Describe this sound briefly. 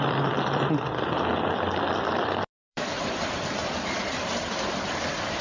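Water noise with the steady low hum of a vehicle engine.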